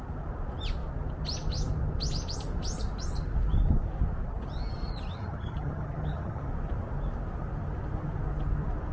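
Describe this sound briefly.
Small birds chirping in the trees: several runs of quick, high, repeated notes, with fainter single calls between them, over a steady low background rumble.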